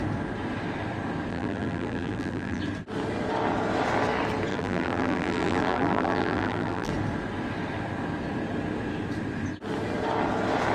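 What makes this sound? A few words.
engine drone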